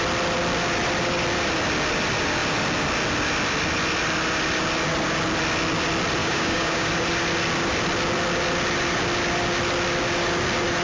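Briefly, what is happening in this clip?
GWS Stearman foam RC biplane in flight, heard from a camera on the model itself. Its electric motor and propeller make a steady hum over constant wind rush.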